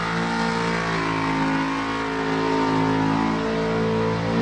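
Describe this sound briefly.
Supercharged V8 held at high revs through a burnout.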